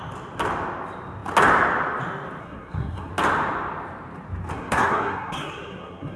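Squash ball being struck by rackets and smacking off the court walls during a rally, about five sharp hits at irregular intervals, each ringing out with a hall echo. The loudest hit comes about a second in.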